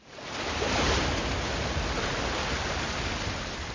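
A wave rushing through an artificial surf pool: a steady rush of water that swells over the first second and then eases off slowly.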